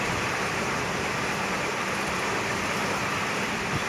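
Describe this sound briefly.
Steady running noise of a moving passenger train, with occasional wheel clicks over the rail joints.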